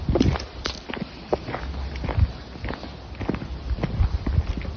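Footsteps crunching on a loose gravel path, about two steps a second.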